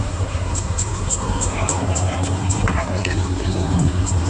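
Insect chirping in an even rhythm of short high chirps, about three a second, over a steady low rumble, with a few faint whistled bird notes.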